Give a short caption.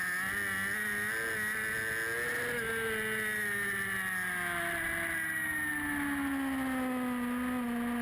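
Racing superbike engine at full race pace, heard onboard.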